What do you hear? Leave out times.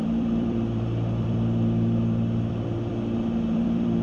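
Cessna 310Q's twin piston engines and propellers droning steadily in cruise, heard inside the cabin.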